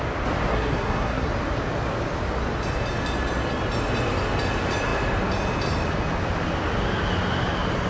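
Steady low rumble of vehicle noise, with faint thin tones in the middle.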